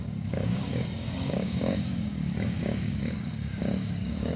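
Several small motorcycle engines idling together at a start line, a steady low running sound with short pulses repeating a few times a second.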